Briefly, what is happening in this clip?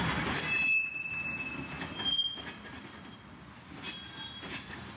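Freight cars rolling slowly past: steady wheel-on-rail rumble with clanks and knocks from the cars.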